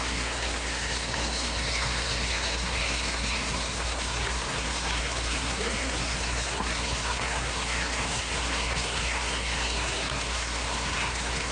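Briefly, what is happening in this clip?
Steady trickle of flowing stream water, with faint calls now and then in the background.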